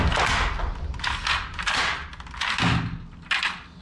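Sharp plastic clacks and knocks from a toy double-barrel break-action shotgun being handled and its hinged barrels worked, about eight in all, growing fainter towards the end.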